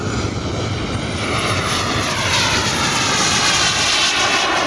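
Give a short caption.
Single model jet turbine (a B300F of 320 N thrust) powering a 1/6-scale English Electric Lightning model in flight: a high whine over a rushing jet roar.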